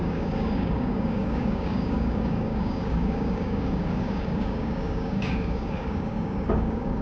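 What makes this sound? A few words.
rumble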